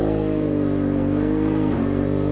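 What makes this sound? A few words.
ATV engine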